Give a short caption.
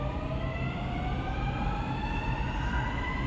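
Siemens Inspiro metro train accelerating away from a station: its traction motors whine in several tones that rise steadily in pitch together, over a steady low rumble of the running gear.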